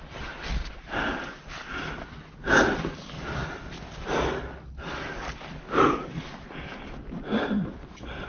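A climber breathing hard with effort, short audible breaths about every second and a half, while working up a rock chimney with a pack on.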